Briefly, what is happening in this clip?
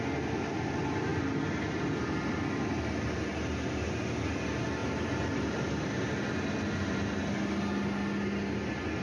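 Steady, loud drone of industrial machinery running: the fans and motors of a thermic fluid heater's cyclone emission-control plant, with a constant hum and no distinct events.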